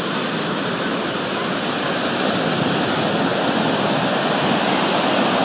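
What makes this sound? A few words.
ocean surf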